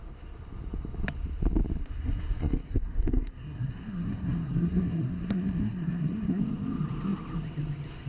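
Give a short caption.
Off-road vehicle's engine running steadily.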